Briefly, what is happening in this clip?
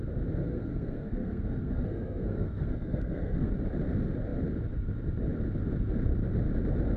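Wind buffeting the microphone of a camera mounted on a moving motorcycle, over the bike's engine running steadily and its tyres on loose gravel.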